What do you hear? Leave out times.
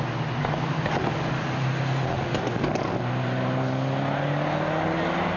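Several racing cars' engines running hard as they lap a circuit, the engine notes rising and falling as the cars accelerate through a bend and pass by, over tyre and road noise.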